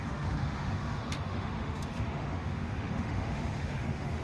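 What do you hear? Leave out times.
Steady low rumble of motor vehicle noise, with a few light clicks as the small wind turbine's tail is fitted by hand.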